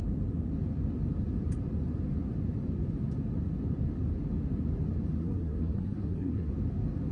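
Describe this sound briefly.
Airbus A320 airliner's IAE V2500 jet engines, a steady low rumble with a faint hum that holds an even level throughout.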